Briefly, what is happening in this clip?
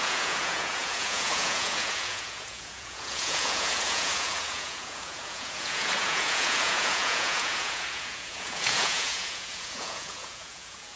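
Shallow surf washing up a sandy beach, a rushing hiss that swells and fades with each wave.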